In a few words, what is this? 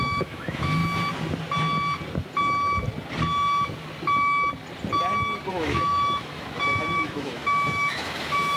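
truck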